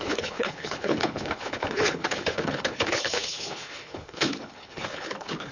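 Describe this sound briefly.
Rapid knocks and thuds against a cardboard battleship costume worn by a person, with hushed voices and laughter mixed in.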